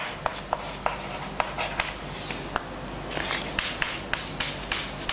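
Chalk writing on a chalkboard: a quick string of sharp taps and short scratching strokes as letters are written.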